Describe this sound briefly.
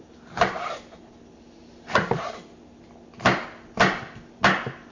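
Chef's knife cutting a jalapeño on a wooden cutting board: a few slow, separate cuts.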